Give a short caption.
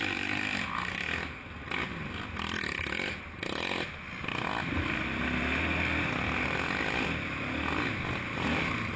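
Quad (ATV) engine revving up and down under hard riding, its pitch rising and falling, with surges and dips in loudness.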